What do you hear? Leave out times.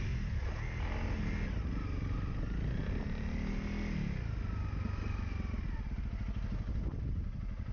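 Honda CRF dual-sport motorcycle's single-cylinder four-stroke engine being ridden, its revs rising and falling through the gears. There is heavy wind rumble on the microphone.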